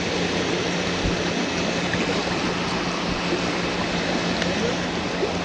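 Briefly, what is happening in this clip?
Fast-flowing creek water rushing steadily, with a low steady hum underneath. One sharp knock cuts through late on.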